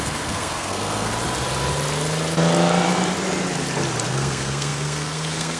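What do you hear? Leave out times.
Steady rain noise.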